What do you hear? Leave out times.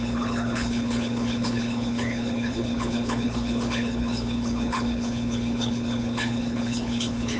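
A whisk working through chicken gravy as it boils in a stainless saucepan, making faint, irregular clicks and scrapes against the pot, over a steady low hum.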